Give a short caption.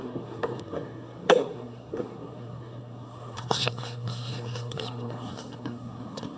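Footsteps and handling knocks on a hard hallway floor. A few short, sharp knocks.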